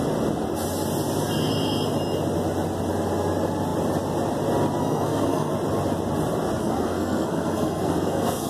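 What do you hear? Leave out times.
Big Blue Bus city bus heard from inside the passenger cabin while under way: steady engine and road noise, with a faint whine that rises in pitch now and then.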